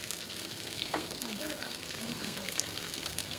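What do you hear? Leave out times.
Marinated chicken pieces deep-frying in hot oil in a steel pan: a steady sizzle full of small crackling pops.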